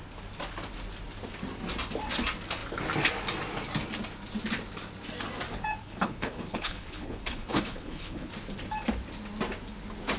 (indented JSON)
{
  "title": "frankfurt a. main, bergerstr, drugstore",
  "date": "2010-06-18 19:14:00",
  "description": "inside a busy drugstore in the morning time\nsoundmap d - social ambiences and topographic field recordings",
  "latitude": "50.13",
  "longitude": "8.71",
  "altitude": "128",
  "timezone": "Europe/Berlin"
}